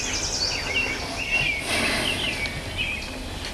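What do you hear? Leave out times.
Several songbirds chirping and trilling, overlapping calls throughout.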